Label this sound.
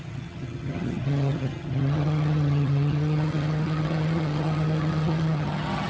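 jet boat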